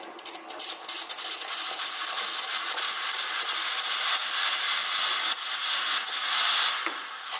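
Capresso EC Pro espresso machine's stainless steam wand blowing steam into the drip tray: it sputters and crackles at first, then settles into a steady loud hiss that eases off near the end.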